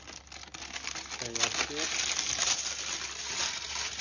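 Baking paper crinkling and rustling as it is tipped and pulled away, sliding oven-roasted cherry tomatoes into a steel food-processor jug. A brief vocal sound about one and a half seconds in.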